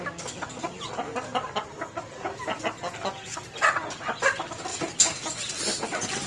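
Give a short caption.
White Leghorn chickens clucking as they feed, with scattered sharp taps.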